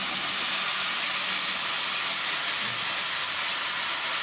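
Jaggery water pouring through a strainer into a hot pan of masala-coated bitter gourd, sizzling with a steady hiss as the liquid hits the hot pan.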